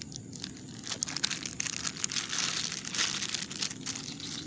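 Thin plastic bag holding small live bait fish crinkling and crackling as it is handled and twisted open, densest around the middle.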